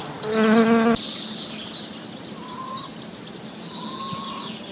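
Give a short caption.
A bee buzzing in flight, a steady hum that comes in three spells.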